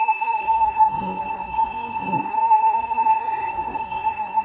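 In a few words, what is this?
electric train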